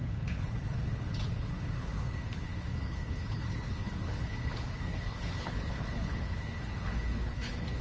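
Steady low rumble with a thin high whine over it, and a few scattered light metallic clicks and clinks of tongs and a ladle against large metal soup pans.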